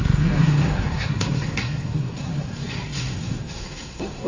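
A motor vehicle's engine running with a low, fast-pulsing rumble that fades away over about four seconds.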